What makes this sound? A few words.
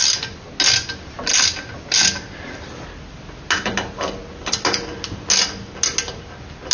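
ratchet wrench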